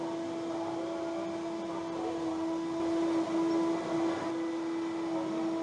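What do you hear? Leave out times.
A steady mechanical hum at one unchanging pitch, like a small motor or fan running, holding level throughout.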